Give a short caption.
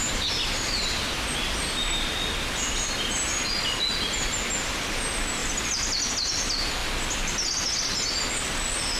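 Several birds chirping and calling, short rising and falling chirps in quick succession over a faint steady hiss.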